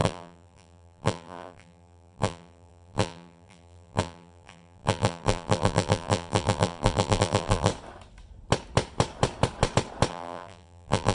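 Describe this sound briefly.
Adrenalin Angel LCD electropneumatic paintball marker firing.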